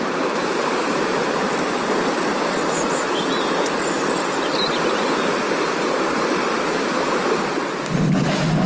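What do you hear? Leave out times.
River water rushing steadily past, a continuous even hiss.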